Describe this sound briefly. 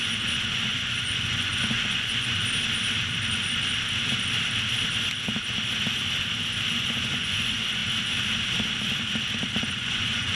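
Steady wind and tyre noise of a car driving at highway speed, picked up by a camera mounted on the outside of the car's roof.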